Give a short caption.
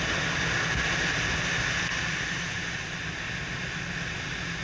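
Ocean surf.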